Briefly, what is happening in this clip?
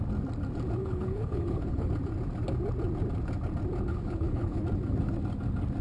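Small boat's motor idling steadily, a low rumble whose pitch wanders slowly up and down.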